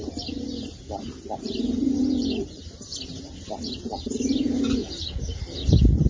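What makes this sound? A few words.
pigeon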